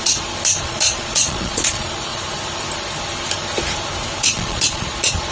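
Sharp metal-on-metal taps, a pair of pliers striking an adjustable wrench set around a freezer condenser fan motor's shaft to work its bearing along the shaft. About a dozen quick taps come in two bursts with a pause of over a second between them.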